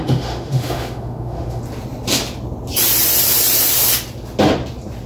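A single burst from an aerosol spray can: a steady hiss lasting just over a second, followed shortly by one sharp knock.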